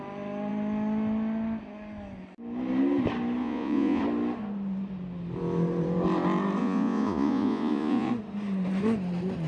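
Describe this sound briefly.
Rally cars, among them Volvo 240s, accelerating hard past at full throttle, engine pitch climbing and dropping again and again with each gear change and lift. Several cars follow one another, with abrupt breaks between them.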